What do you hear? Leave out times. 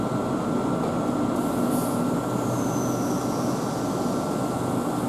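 Class 450 Desiro electric multiple unit standing at the platform.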